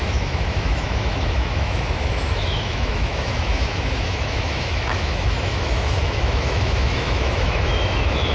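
Steady outdoor rushing noise with a heavy, fluctuating low rumble, over which a few faint, short high bird chirps come about three seconds in and again near the end.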